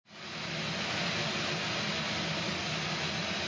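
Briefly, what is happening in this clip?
Steady loud rushing hiss of glass-media shot blasting, compressed air and grit blowing through the nozzle, with a low rumble underneath.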